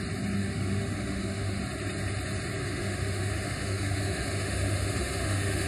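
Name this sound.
tractor engine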